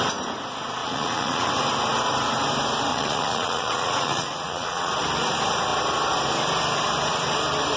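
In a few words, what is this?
motor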